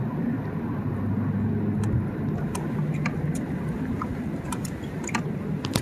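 Low steady rumble of a Bixby electric motor driving a Hobie Pro Angler kayak, easing off about one and a half seconds in. After that come a scattering of light, sharp clicks and taps.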